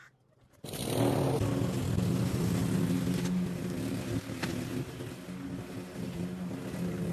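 Petrol rotary lawnmower engine running steadily as it cuts long grass. It starts abruptly about half a second in.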